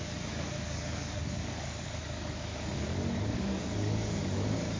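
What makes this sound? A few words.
car engine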